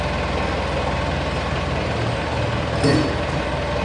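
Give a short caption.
A JCB loader's diesel engine running steadily, with a few short sharp knocks over it.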